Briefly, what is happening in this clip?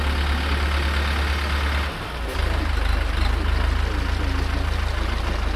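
Compact tractor engine idling, its note changing a few times.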